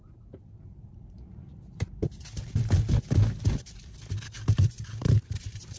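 Soap-making handling noise: a run of irregular dull knocks and thumps over a steady hiss, starting about two seconds in and cutting off abruptly near the end.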